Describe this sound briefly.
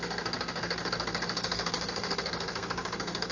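Toy model steam engines running together: a fast, steady mechanical clatter and chuff over a steady low hum.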